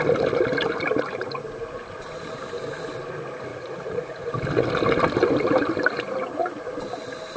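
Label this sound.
scuba regulator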